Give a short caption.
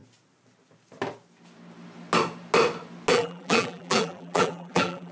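Hammer striking a freshly glued heel piece to set it on a shoe held upside down on a stand.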